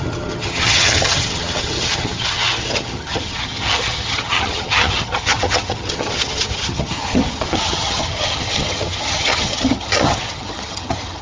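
Wooden cat tree parts handled during assembly: irregular light knocks, taps and rubbing of wood and padded platforms, with sharper knocks about seven and nine and a half seconds in.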